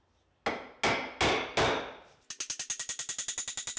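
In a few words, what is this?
hammer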